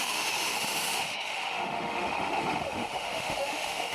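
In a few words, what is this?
model rocket motor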